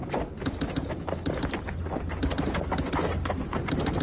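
Telegraph sounder clicking out an incoming Morse message in quick, uneven runs of sharp clicks over a low steady hum.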